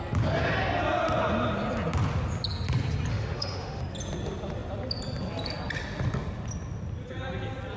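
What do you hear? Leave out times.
Basketball being dribbled on a hardwood gym floor, with sharp bounces, short high squeaks and players' voices ringing in a large hall.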